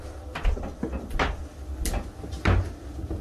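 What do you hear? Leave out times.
Handling noise from a hand-held phone being carried through rooms, with footsteps: irregular clicks and knocks over a low rumble.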